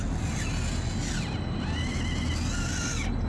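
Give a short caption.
Absima 1:18 scale mini RC crawler's small electric motor and geared drivetrain whining and creaking as it crawls, the whine rising and falling in pitch with the throttle, over a steady low rumble.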